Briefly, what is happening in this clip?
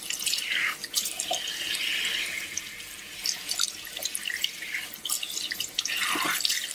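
Water running from a tap into a barber's wash sink and splashing irregularly as shampoo is rinsed out.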